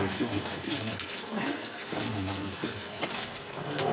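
Low murmur of indistinct voices talking quietly in a hall, with a few light knocks and rustles.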